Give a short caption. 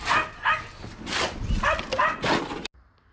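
A dog barking several times in quick succession.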